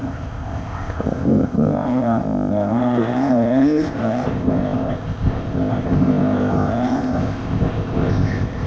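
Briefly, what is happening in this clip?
Motocross bike engine from on board, revving hard and backing off again and again through the track's jumps and turns, its pitch climbing and falling with each throttle change.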